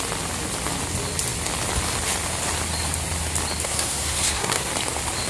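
Rain falling steadily, with scattered sharp drop hits standing out from the even patter.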